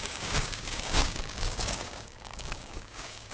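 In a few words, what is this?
plastic bag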